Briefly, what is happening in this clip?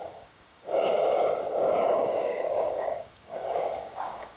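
A person's slow, audible breathing in and out through the nose while holding a deep seated stretch.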